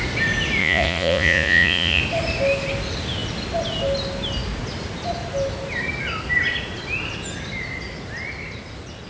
[Hi-MD-recorder Sony MZ-NH900, Beyerdynamic MCE 82]